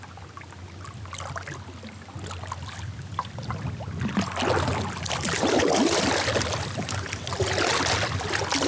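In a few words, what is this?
kayak paddle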